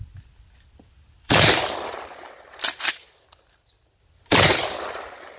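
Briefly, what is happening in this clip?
Pump-action 12-gauge shotgun firing deer slugs.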